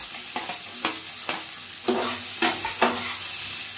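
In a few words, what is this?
frying onions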